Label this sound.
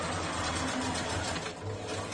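sewing machine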